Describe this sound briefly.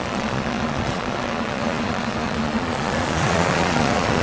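Street traffic: a steady rush of passing vehicles.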